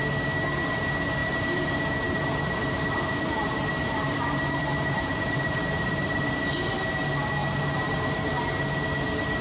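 E4 series double-decker Max Shinkansen standing at an underground platform with its doors open: a steady low hum from its onboard equipment, with a constant high-pitched whine running over it.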